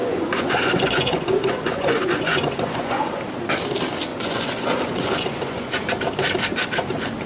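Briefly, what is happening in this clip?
Paintbrush scrubbing paint onto a gessoed MDF board.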